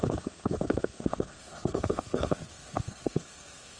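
Handling noise from a body-worn action camera: irregular dull knocks and rubbing as its housing bumps against clothing and a bag, in quick clusters that stop a little before the end.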